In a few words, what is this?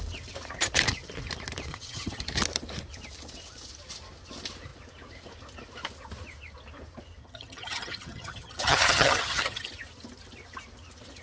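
poultry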